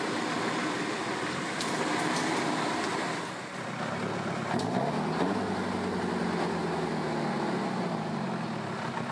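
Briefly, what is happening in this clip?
Off-road 4x4 engine revving, its pitch rising and falling several times under load.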